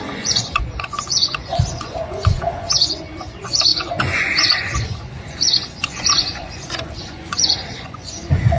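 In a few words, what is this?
bird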